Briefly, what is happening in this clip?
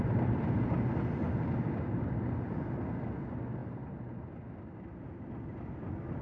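Class 37 diesel locomotive's English Electric V12 engine idling with a steady low drone.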